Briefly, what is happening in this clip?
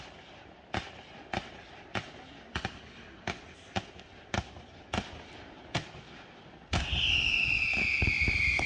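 Aerial fireworks display.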